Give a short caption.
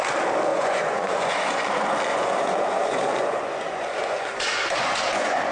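Skateboard wheels rolling steadily on smooth concrete inside a parking garage, a continuous rumble.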